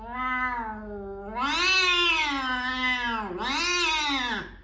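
Domestic cat yowling during a face-off with another cat: a long, wavering, drawn-out call that swells louder about one and a half seconds in. It breaks briefly past the three-second mark, and a second yowl follows and fades out near the end.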